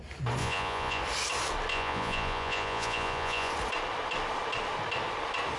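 Mechanical pyramid metronome ticking at a steady, fast tempo, about two and a half ticks a second, starting about half a second in.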